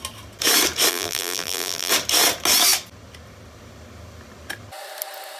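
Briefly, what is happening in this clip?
Tin snips cutting into a thin sheet-metal lid.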